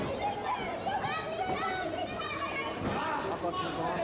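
Children in the audience shouting and chattering in high voices, many at once, with a single short impact about three seconds in.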